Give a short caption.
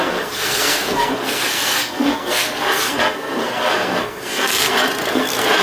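Rough scraping and rubbing in irregular strokes, like a rasp or saw on wood.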